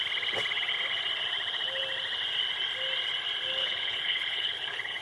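A chorus of frogs trilling steadily in rapid pulses over a continuous high-pitched hum, with three short low calls about one and a half, two and a half and three and a half seconds in. The chorus fades near the end.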